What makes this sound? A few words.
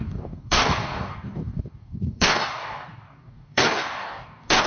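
pistol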